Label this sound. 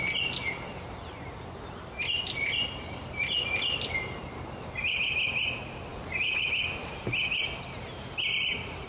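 songbird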